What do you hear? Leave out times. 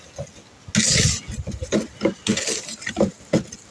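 Wooden spoon stirring thick tomato sauce in a plastic mixing bowl.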